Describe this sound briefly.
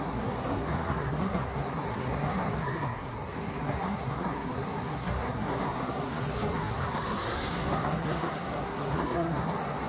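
N700A-series Shinkansen train pulling out of the station past the platform: a steady, loud rumble and rush of wheels on rail.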